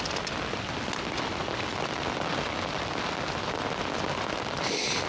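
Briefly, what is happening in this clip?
Steady rain pattering on a fishing umbrella overhead and on the lake, a dense hiss of fine drops.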